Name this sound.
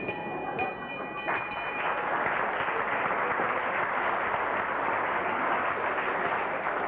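boxing bell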